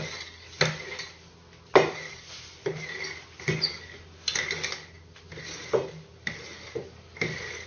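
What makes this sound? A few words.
rolling pin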